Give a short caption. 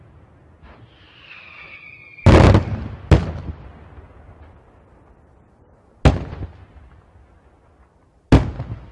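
Daytime aerial firework shells bursting.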